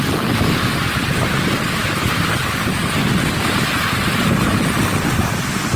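Wind buffeting the microphone in uneven gusts over a steady hiss of small waves washing onto the sand.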